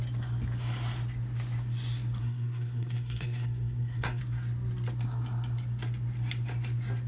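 A few small clicks and taps as a circuit board and its cable connectors are handled against a scanner's metal chassis, over a steady low hum.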